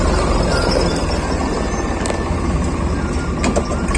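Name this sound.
tractor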